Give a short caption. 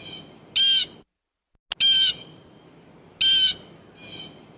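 Blue jay giving harsh 'jay' calls.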